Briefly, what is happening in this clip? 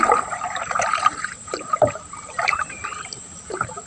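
Wooden paddle strokes with knocks against the wooden hull of a small boat and light water sounds.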